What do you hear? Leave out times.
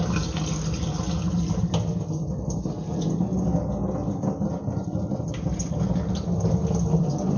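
Cold water running from a kitchen tap in a steady stream onto just-boiled noodles in a stainless steel colander in the sink, rinsing them. A few knocks.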